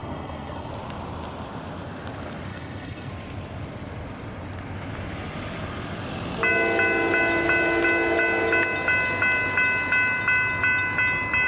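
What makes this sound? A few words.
train horn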